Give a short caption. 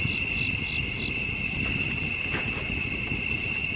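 Steady night-time chorus of crickets trilling continuously.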